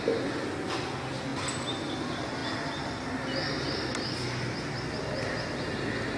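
Low room noise with a few faint light taps as a clear plastic ruler is handled and set against the potentiometer wire beside the jockey.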